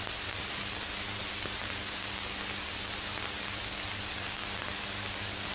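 Surface noise of an old archival film recording: steady hiss over a low hum, with a few faint crackles and two sharp pops, a small one just after the start and the loudest one near the end.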